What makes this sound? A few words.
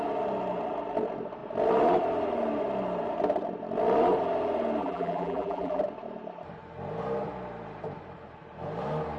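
car exhaust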